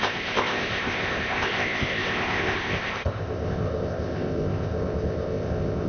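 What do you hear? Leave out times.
Truck engine running, heard from inside the cab, with a dense rattle over a low steady drone.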